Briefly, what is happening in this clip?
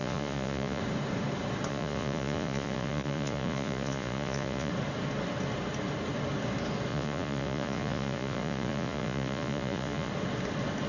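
Steady storm noise of wind and rain against a window, with scattered faint taps of drops.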